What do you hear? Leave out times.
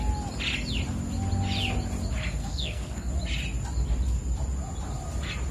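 Starling nestlings, about 12 days old, chirping.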